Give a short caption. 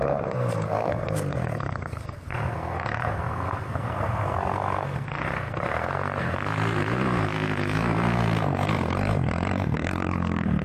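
Single-cylinder enduro dirt bike engines running and revving under throttle.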